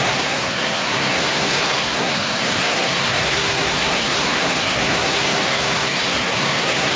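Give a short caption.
Hailstorm.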